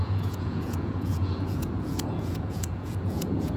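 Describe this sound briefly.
Paintbrush dabbing and scraping on a painted board: irregular light clicks and scratches, a couple of them sharper, over a steady low hum.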